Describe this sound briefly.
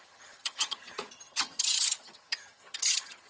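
Torque wrench ratcheting in short bursts of rapid clicks with pauses between, as bolts are run down and torqued to 47 foot-pounds.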